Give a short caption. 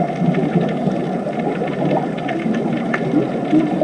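Underwater ambience: a steady crackle of small clicks and pops with a few brief squeaky tones.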